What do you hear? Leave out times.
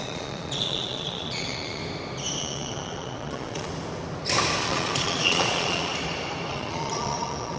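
Badminton racquets striking a shuttlecock, sharp hits echoing in a large hall.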